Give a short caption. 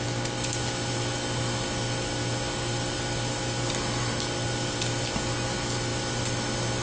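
Steady electrical hum under a few faint, scattered clicks and ticks from fingers handling a flat ribbon cable and a small plastic HDMI connector wire holder.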